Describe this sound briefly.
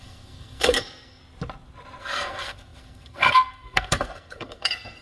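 Front axle of a Suzuki GSX-R1000 sliding out of the fork and wheel hub with metal scraping and knocking.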